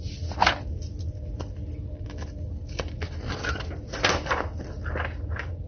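A page of a large spiral-bound flip chart being turned over its wire coil binding: irregular paper rustling and light metallic clinking, busiest in the middle, over a low steady room hum.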